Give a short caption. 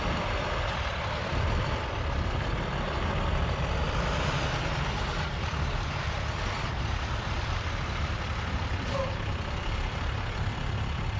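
2006 International boom chipper dump truck's diesel engine idling steadily.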